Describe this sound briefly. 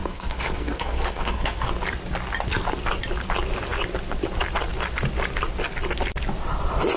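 Close-up eating sounds of spicy cold noodles (naengmyeon): wet chewing, slurping and mouth clicks.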